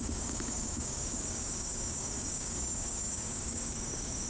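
Steady high-pitched chorus of insects such as crickets in summer foliage, over a low rumble. A single sharp click comes just after the start.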